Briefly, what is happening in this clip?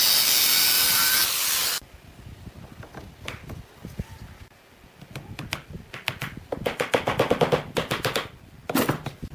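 A cordless drill stops just as the sound begins, and loose clicks and knocks of tools and wood follow.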